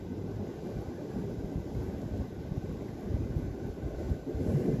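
Wind rumbling on the microphone: a steady, uneven low roar with no distinct events.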